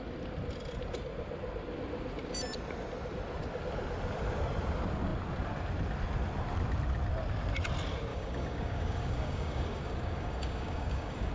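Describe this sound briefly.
Wind rushing over a bike-mounted camera's microphone while cycling, with city road traffic running alongside.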